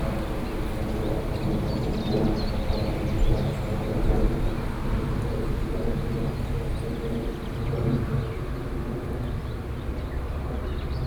Petershauser Straße, Hohenkammer - At the roadside
At the roadside, Birdsong, Traffic Sound